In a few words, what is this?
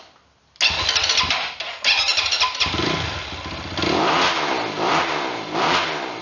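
dirt bike engine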